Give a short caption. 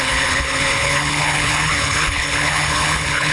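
Rotax Max 125 cc two-stroke kart engine at full race pace, heard from on board the kart.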